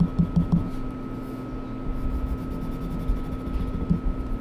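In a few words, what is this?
pen on paper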